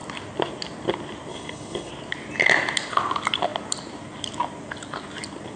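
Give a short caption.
Balak slate pencil sticks being bitten and chewed, with irregular sharp crunches and snaps between softer chewing.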